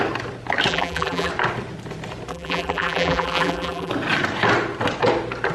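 Cardboard box of a plastic dog puzzle toy being opened by hand: irregular rustling and scraping of the cardboard flaps, broken by several sharp clicks and knocks as the plastic toy is worked out of the box.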